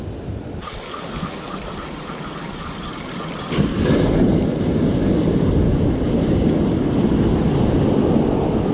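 Ocean surf washing onto a sandy beach, with wind buffeting the microphone; the sound grows much louder about three and a half seconds in and stays loud.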